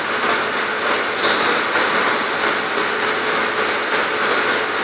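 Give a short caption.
Vibratory bowl feeder with a machined stainless-steel bowl and a linear vibrator running steadily. Tiny 2 mm by 6 mm pins make a continuous dense rattle as they are shaken along the bowl's spiral track and the feed chute, over a faint steady hum.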